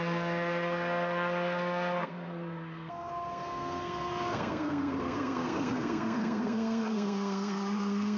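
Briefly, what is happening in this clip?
Racing cars at full throttle on a hillclimb, one after another.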